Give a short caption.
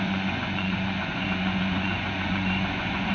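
Kubota DC-70 Plus rice combine harvester's diesel engine running steadily, with an evenly pulsing low hum under a broad mechanical rattle.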